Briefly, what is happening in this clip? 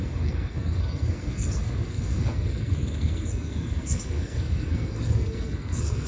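Outdoor park ambience: a steady low rumble with a few faint bird chirps.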